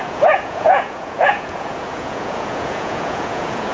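A dog barking: four short barks in quick succession over about a second and a half, then a pause, over a steady background rush.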